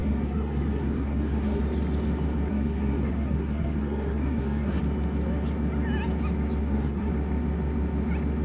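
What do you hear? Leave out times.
Steady low hum throughout.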